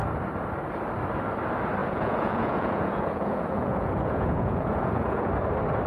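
Steady rush of wind on the camera microphone while riding a bicycle, with city traffic beneath it, growing a little louder toward the end.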